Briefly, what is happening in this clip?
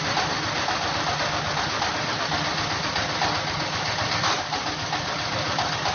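Diesel engine of a portable water well drilling rig running steadily with a fast, even chugging.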